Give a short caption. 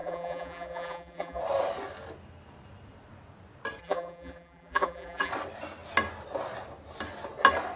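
Metal spatula scraping and stirring a thick spice masala in an aluminium pot, in two spells.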